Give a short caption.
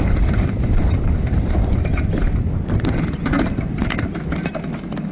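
Wire-mesh bird trap cage rattling and clicking as it is handled and turned over in the hands, many small metal clicks.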